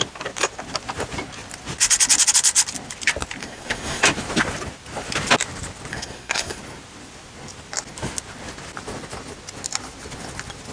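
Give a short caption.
Hand tools working on a two-stroke moped engine: scattered small metal clicks and knocks.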